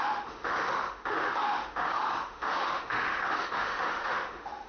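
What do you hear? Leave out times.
Table tennis rallies.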